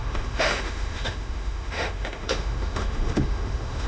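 A few scattered light clicks and taps of hands fitting a plastic number-plate light into a motorhome's rear bumper, over a faint low background rumble.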